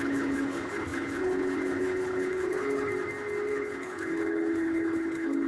Six notes played on a pad, for a distorted, granular effect.